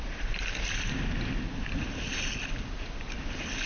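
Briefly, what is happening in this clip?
Wading through shallow marsh water and grass.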